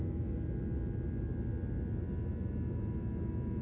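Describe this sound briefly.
A Boeing 737-800's two CFM56 turbofan engines at full takeoff power, heard from inside the cabin over the wing during the takeoff roll. A steady, loud low rumble runs under a steady whine.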